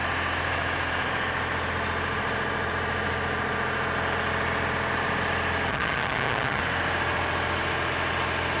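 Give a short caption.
Small wooden passenger boat's engine running steadily under way, a constant low drone with a few steady humming tones.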